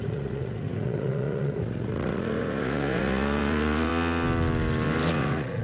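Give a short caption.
A car engine and a motorcycle engine running at a standstill, revving.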